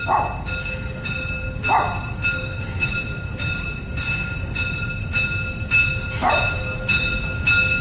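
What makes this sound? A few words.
steam train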